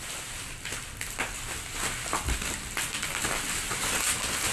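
Plastic packaging and bubble wrap crinkling and rustling as parcels are cut open and unwrapped by hand, with scattered sharp crackles. The loudest crackle comes about four seconds in.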